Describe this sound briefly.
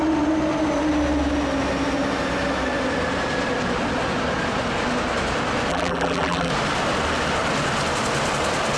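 Nickel Plate 765, a 2-8-4 Berkshire steam locomotive, approaching with a train.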